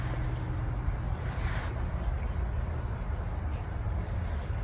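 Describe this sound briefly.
Crickets trilling in a steady, continuous high-pitched chorus, over a steady low hum.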